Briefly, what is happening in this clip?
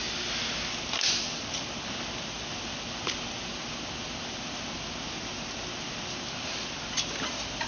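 Handling knocks and bumps as small rubber-tyred wheels are lifted out of the machine's frame and set down on a concrete floor.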